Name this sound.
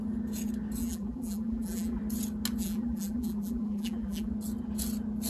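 foil pan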